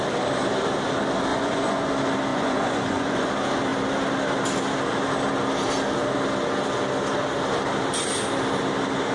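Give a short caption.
Automated brick-handling line in a ceramics plant running: a steady hum from the roller-conveyor drives and stacking machine. About eight short, high hisses break in at irregular moments.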